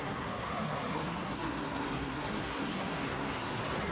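Steady traffic noise from road vehicles, an even rushing haze with a low rumble that grows a little stronger near the end.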